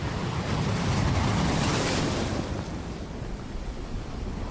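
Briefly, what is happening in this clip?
Sea waves breaking against rocks on a beach.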